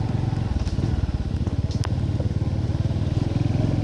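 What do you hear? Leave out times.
Small motorcycle engine running steadily while riding along a rough dirt road, with a couple of sharp clacks from bumps.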